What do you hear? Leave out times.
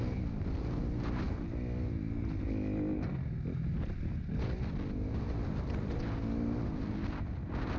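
Motocross bike engine revving up and down as the throttle is opened and closed, heard from on the bike itself.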